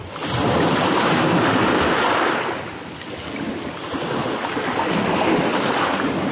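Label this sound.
ocean waves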